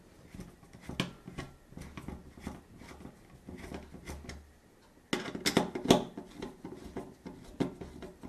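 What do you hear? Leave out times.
Hand screwdriver driving a stainless steel screw through a metal mounting plate: a run of irregular clicks and scrapes as the screw turns and cuts its own threads into plastic.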